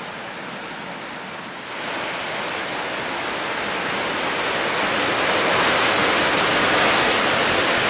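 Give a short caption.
Hurricane wind and heavy rain.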